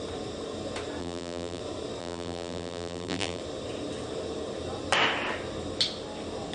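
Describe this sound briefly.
Empty non-stick frying pan heating on the stove over a steady low hum.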